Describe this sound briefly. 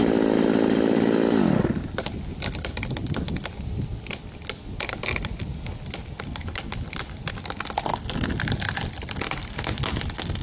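Chainsaw cutting through a tree limb.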